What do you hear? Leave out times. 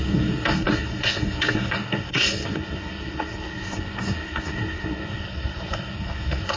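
Sharp plastic clicks and taps from a laser printer drum unit being handled as its charge roller (PCR) is refitted.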